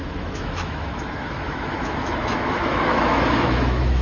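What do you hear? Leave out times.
Road traffic noise: a steady low engine rumble.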